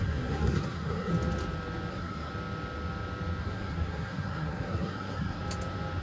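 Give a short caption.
Cab of an SNCF BB 27300 electric locomotive under way: a steady low rumble of running gear on the track, overlaid by the electric whine of the traction equipment, one high steady tone and a lower one that slowly rises in pitch as the train gathers speed.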